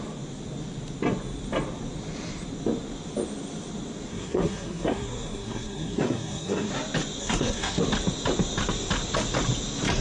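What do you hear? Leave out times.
Alpine coaster sled running along its steel tube track.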